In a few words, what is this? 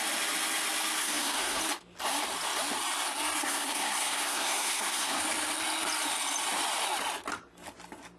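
drill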